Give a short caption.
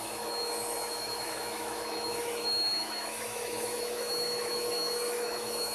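Vacuum cleaner running steadily, a constant hum with a high whine over the rush of air, its hose and brush attachment being drawn over a cat's fur.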